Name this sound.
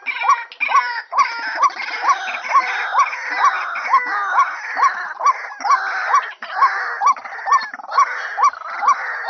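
waterhen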